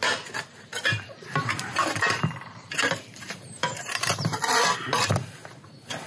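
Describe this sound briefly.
Metal spade scraping and scooping ash and embers.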